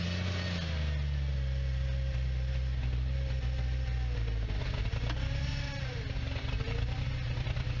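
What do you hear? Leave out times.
Off-road vehicle's engine running under load, the revs rising and falling several times.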